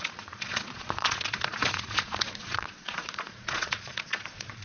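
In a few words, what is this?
vacuum sealer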